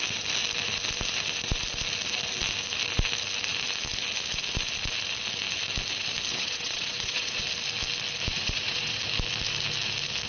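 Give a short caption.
Stick-welding arc from a coated electrode crackling and hissing steadily while a horizontal fillet weld is run on thick steel plate.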